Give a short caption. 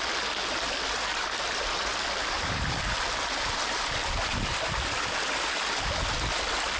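Steady rushing of flowing river water.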